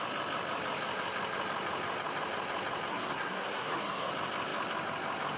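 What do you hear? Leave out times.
Pickup truck engine idling steadily, heard from inside the cab.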